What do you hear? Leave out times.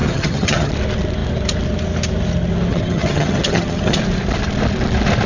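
Off-road vehicle engine pulling up a rough dirt trail, heard from inside the cab, its pitch rising and falling repeatedly with the throttle. Frequent short clicks and rattles from the cab and loose items jostling over the bumps.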